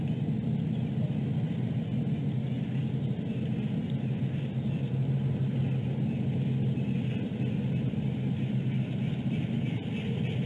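Steady low rumble and hiss of background noise picked up by an outdoor nest-camera microphone, with no clear sound from the eagle.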